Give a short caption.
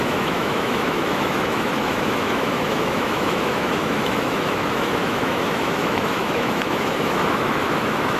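Heavy rain pattering on a tarp overhead, dense and crackly, over the rush of a flooded river.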